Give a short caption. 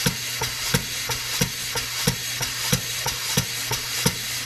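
Stuart beam engine model running on compressed air: a sharp beat on every stroke over a steady hiss of air.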